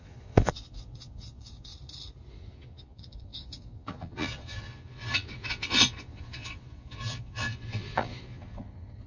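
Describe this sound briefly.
Small metal parts being handled: steel locking nuts being threaded onto a bolt through an aluminium angle bar and tightened with a spanner, with scattered clinks and scrapes of metal on metal.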